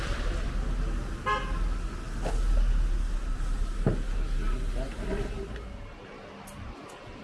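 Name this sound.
car horn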